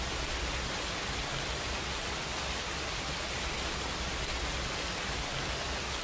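Steady rain, an even hiss of falling rain with no change in level.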